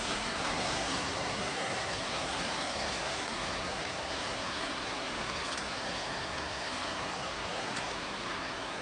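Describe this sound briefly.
Steady wash of canal water and wind.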